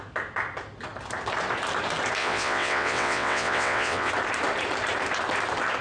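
Audience applauding: a few scattered claps that swell within a couple of seconds into full, steady applause, thinning out near the end.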